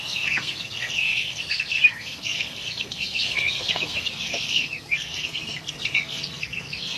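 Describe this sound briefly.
A flock of young fowl chirping constantly, many high peeping calls overlapping.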